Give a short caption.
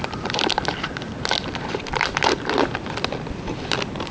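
A baseball card pack's wrapper being torn open and crinkled by hand: a run of irregular crackles and rips.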